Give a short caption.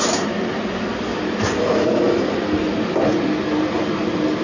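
Scattered clinks and knocks of a metal spoon and knife against glassware: a spoon scraping a glass jar and stirring in a drinking glass, over a steady low hum.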